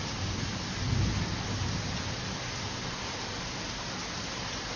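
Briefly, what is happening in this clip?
Heavy rain falling steadily.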